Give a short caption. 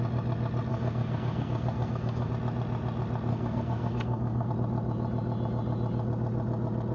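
Diesel engine of a sand-carrying bulkhead boat running steadily, a low hum with a fast, even pulsing beat as the boat cruises past.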